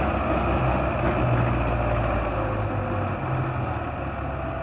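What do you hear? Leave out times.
Tractor diesel engine running.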